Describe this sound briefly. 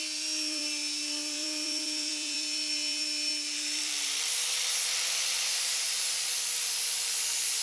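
High-speed rotary tool with a small sanding drum sanding a cast-iron bolt-cutter handle, its motor whine dropping in pitch as the drum is pressed on and rising again as it eases off.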